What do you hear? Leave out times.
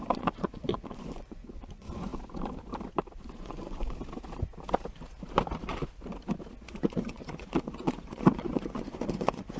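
Stiff electrical wires and plastic wall switches being crammed back into a crowded wall electrical box: irregular scraping, crackling and small clicks of plastic and wire, with a screwdriver at the switch mounting screws.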